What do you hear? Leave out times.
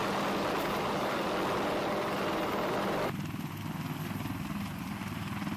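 A UH-1Y Venom helicopter's four-blade rotor beating and its turbines running steadily as it hovers.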